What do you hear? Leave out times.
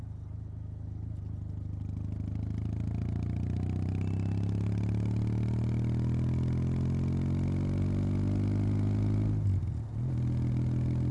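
Kawasaki W800's air-cooled parallel-twin engine running through its stock exhaust under way.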